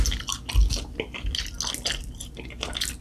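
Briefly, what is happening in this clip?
Close-up eating of chicken wings.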